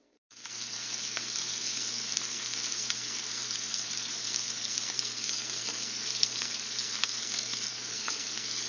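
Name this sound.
frying pan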